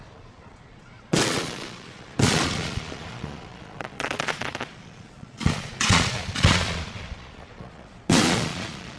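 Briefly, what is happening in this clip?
Aerial firework shells bursting, about ten sharp booms spaced irregularly, each trailing off in a long echo.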